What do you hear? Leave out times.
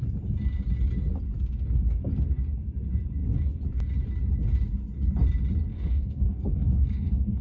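Moving sleeper-train carriage rumbling and rattling, heard from inside the car, with scattered knocks and clicks over a steady low rumble.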